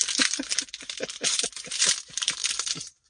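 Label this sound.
card pack wrapper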